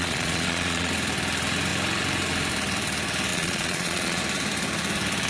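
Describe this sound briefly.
PVC fibre-reinforced garden hose extrusion line running.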